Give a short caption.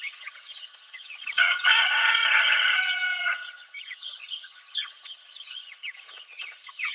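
Flock of young white Cornish cross meat chickens peeping and chirping with many short, high calls.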